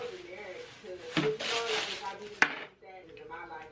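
Plastic wrap crinkling and tearing as it is pulled off a new canvas, loudest about halfway through, with a sharp snap near the end of the tearing. It stops about three seconds in.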